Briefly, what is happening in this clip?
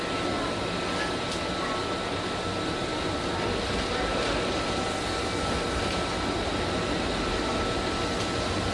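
Interior running sound of a Kintetsu 1420 series VVVF-inverter electric train under way: a steady rumble of wheels on rail.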